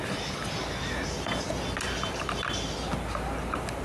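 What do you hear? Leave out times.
Irregular plastic clicks and taps of an action camera's waterproof case being handled and fitted onto a helmet-mounted J-hook mount, a dozen or so sharp clicks spread unevenly.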